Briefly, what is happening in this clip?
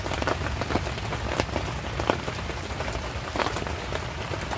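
Steady rain falling.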